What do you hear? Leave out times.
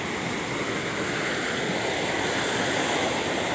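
Muddy floodwater rushing steadily over a low concrete weir and churning into whitewater below.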